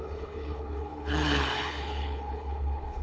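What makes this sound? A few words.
sigh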